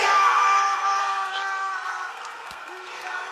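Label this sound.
crowd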